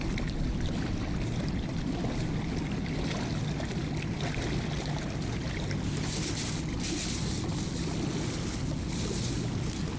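Strong wind rumbling on the microphone, with choppy water washing against the stony shore. Brief crackling about five and a half to six and a half seconds in and again near the end.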